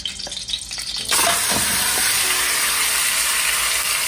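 Bone-in chicken pieces tipped into hot oil in a karahi: a sudden loud sizzle about a second in, then a steady frying hiss.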